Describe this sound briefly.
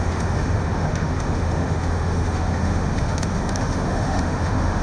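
Vehicle fire burning: a steady rush of flames with scattered crackles and pops.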